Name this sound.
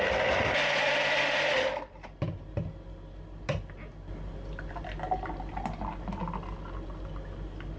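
blender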